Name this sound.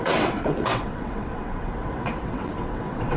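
cat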